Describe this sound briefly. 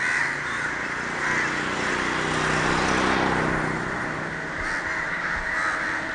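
Crows cawing over and over in short repeated calls.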